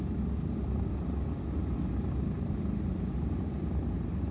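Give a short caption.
The four Wright R-3350 turbo-compound radial engines of a Lockheed C-121C Super Constellation running steadily together in a ground run, propellers turning, a loud, deep, unchanging drone.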